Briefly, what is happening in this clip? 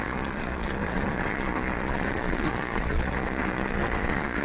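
Mountain bike rolling over a dirt singletrack trail.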